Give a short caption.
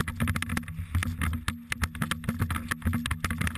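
Downhill mountain bike descending a rocky trail at speed: continuous wind buffeting on the rider's microphone with a dense, irregular rattle and clatter from the bike over loose stones.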